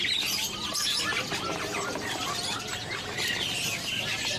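Many Javan mynas crowded in a plastic transport basket, chattering and squawking with dense, overlapping short harsh calls.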